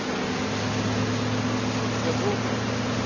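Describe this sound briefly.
A fire engine's motor running steadily at pumping speed to feed a hose line.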